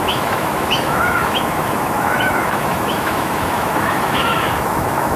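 Birds giving short, repeated calls, several each second, over a steady wash of background noise.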